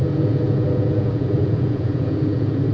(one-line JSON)
{"title": "Near the hydro-electric dam", "date": "2017-08-25 20:00:00", "description": "Vibrations from nearby the 의암 dam. Due to prolonged heavy rainfall the dam has been opened to allow a large volume of water to flow down the northern Hangang river system.", "latitude": "37.84", "longitude": "127.68", "altitude": "86", "timezone": "Asia/Seoul"}